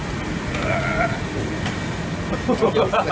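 A man laughing in a quick run of short ha-ha bursts near the end, the loudest sound here, over a steady background hum.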